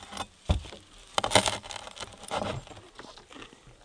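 Serrated bread knife scraping mushroom pâté across crisp toasted sourdough, with crunchy scraping of the toast and a single sharp knock about a second in.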